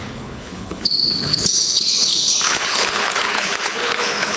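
Basketball game sounds on a court: a ball bouncing and sneakers squeaking on the floor, getting busier from about a second in, with voices in the hall.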